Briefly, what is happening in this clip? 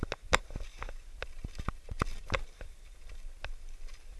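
Bicycle rattling and clattering over a rough concrete lane, the wire front basket and frame knocking with every bump, over a low rumble of wind on the microphone.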